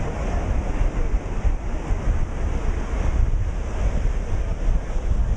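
Small surf breaking and washing up on a sandy beach, an even rushing hiss, with wind buffeting the microphone in a low, fluttering rumble.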